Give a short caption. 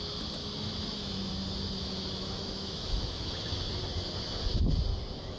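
A steady, high-pitched drone of insects calling.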